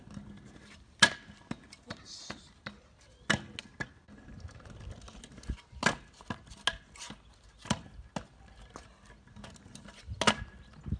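Stunt scooter hopped and landed on block paving: about five sharp clacks of the deck and wheels hitting the ground, a second or two apart, with smaller knocks and wheel rumble between.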